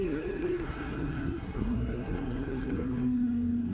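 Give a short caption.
Honda 600cc supersport motorcycle's four-cylinder engine, heard from onboard at racing revs over heavy wind rush.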